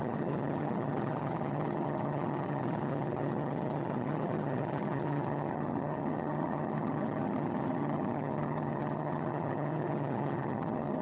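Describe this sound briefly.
Single-engine light aircraft's engine and propeller running steadily in flight, heard inside the cockpit as a constant drone with an even hum.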